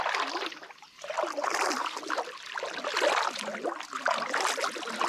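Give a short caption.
Canoe paddle strokes in calm water.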